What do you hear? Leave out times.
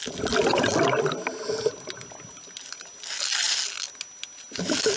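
A scuba diver's regulator underwater.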